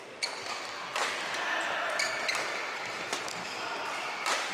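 Badminton rally: several sharp racket hits on the shuttlecock, a second or so apart, mixed with short high squeaks of shoes on the court.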